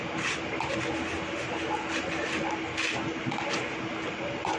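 Metal fork tapping and scraping against a plastic bowl while coating a Spam slice in breadcrumbs: scattered light clicks, with two sharper ones near the end.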